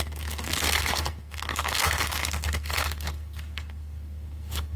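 Foil booster-pack wrapper of a Pokémon trading card pack crinkling in bursts as it is pulled open, going quiet after about three seconds.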